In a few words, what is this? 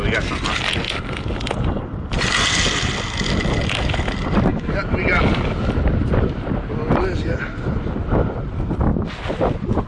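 wind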